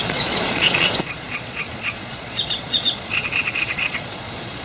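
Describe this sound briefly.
Small birds chirping and twittering in quick, short calls.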